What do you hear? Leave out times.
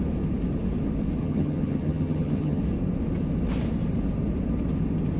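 Airbus A320 jet engines at takeoff power, heard from inside the cabin: a loud, steady noise as the airliner rolls down the runway and climbs away.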